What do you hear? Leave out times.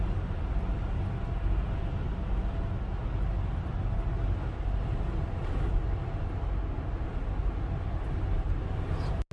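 Cargo van cruising at highway speed, heard from inside the cab: a loud, steady rumble of engine and road noise with no break in pace.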